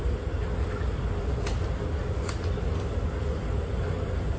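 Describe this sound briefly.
Rubber-tyred automated people mover running along its elevated guideway, heard from inside the car: a steady low rumble with a steady drive whine over it, and a few faint clicks.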